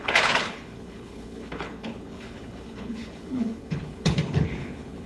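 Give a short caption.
Handling noises of framed pictures and a large framed mirror being set down and moved into place on a wooden sideboard: a few separate knocks and scrapes.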